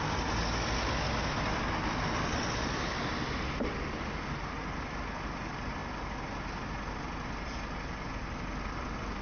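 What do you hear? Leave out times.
Road traffic passing a junction.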